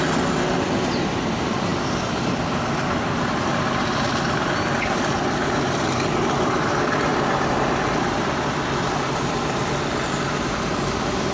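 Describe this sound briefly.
Alsthom diesel-electric locomotive hauling a freight train away.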